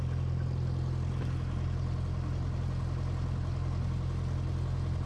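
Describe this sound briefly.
A Cessna's single piston engine and propeller running steadily at low taxi power, heard from inside the cabin.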